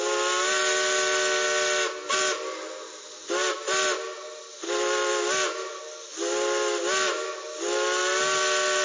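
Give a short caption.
Chime steam locomotive whistles on a steam manifold blowing a chord, sounded over and over in long blasts and quick toots, each blast sliding in pitch as its valve opens and closes, with a steady steam hiss.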